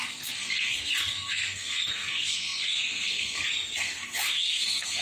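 Birds chirping and calling, with a few faint clicks and scrapes as ash is raked out from the base of a dung-fired water heater.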